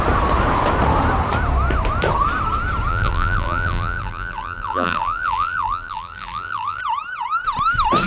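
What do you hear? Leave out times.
Police sirens wailing, two slow rising-and-falling wails overlapping, over a low rumble.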